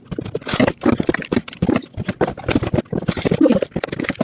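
Cardboard shipping box being cut open with scissors, making a dense, irregular run of snips, scratches and cardboard rustles.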